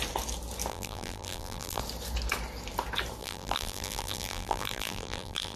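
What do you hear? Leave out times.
Soft, irregular crunching and chewing of fried chicken, a scatter of small crisp clicks.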